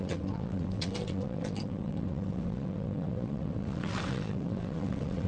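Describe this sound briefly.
Steady low machinery hum of a ferry's car deck, heard from inside a small car, with a few sharp clicks and short hissing bursts over it.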